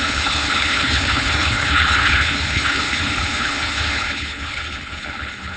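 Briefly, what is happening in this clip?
Snowmobile engine running as the sled travels along the trail.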